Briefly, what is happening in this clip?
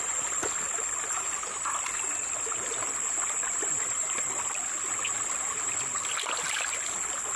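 Shallow forest stream running and trickling around hands working in the water.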